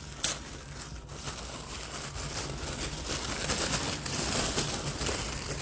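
Tissue paper crinkling and rustling as hands unwrap stickers from it, with many small crackles.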